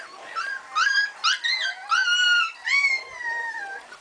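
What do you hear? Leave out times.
Dogs yipping and whining in high-pitched calls that rise and fall.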